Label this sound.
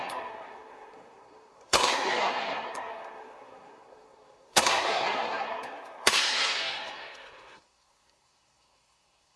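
gunshot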